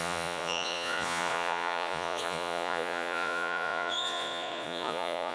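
Badminton play in a large hall: sneakers giving short high squeaks on the wooden court floor and rackets striking the shuttlecock with sharp clicks, over a background of voices echoing in the hall.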